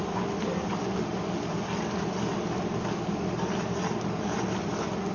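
Oily masala gravy sizzling in a steel kadai while a spatula stirs and scrapes it, over a steady low hum.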